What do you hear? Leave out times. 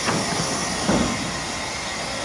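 Achenseebahn steam rack locomotive No. 2 'Hermann' moving slowly past, hissing steam from its cylinder drain cocks over fast rhythmic pulsing and wheel clatter.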